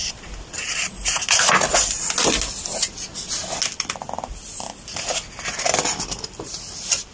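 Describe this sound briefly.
Paper pages of a paperback coloring book being turned and pressed flat by hand: faint, irregular rustles and swishes of paper with occasional sharp flicks.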